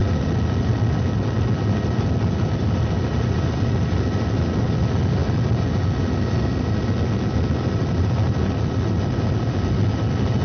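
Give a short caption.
Helicopter in steady flight heard from inside the cabin: a loud, even rotor and engine drone with a steady high whine over it.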